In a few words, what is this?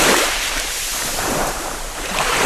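ocean waves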